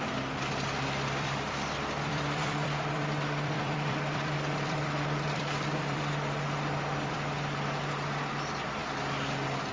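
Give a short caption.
A VW Voyage's carbureted AP four-cylinder engine running under way, heard from inside the cabin.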